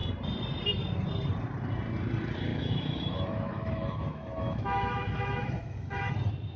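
City street traffic: engines running in a steady rumble while several vehicle horns honk. The strongest is a horn blast about four and a half seconds in that lasts about a second, with a shorter honk just after it. A sharp knock sounds briefly about half a second in.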